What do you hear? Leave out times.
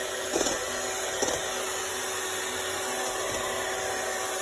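Electric hand mixer running steadily in thin cake batter in a stainless steel bowl, with a few brief knocks along the way.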